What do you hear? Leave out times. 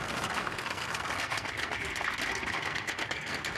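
A film reel rolling over rough, stony dirt ground, a continuous dense rattle and scrape.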